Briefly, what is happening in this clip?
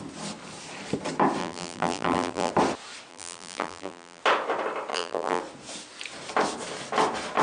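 Screwdriver turning out the sheet-metal screws at the bottom of a gas dryer's front cover: a series of irregular scraping, grinding strokes as the screws turn in the metal.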